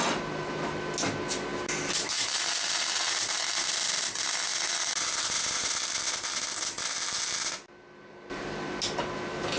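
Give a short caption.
Steel angle iron clanking against a steel welding table top.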